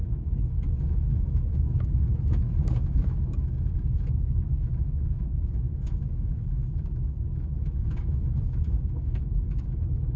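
Car driving on a dirt road, heard from inside the cabin: a steady low rumble of tyres and engine, with scattered light clicks.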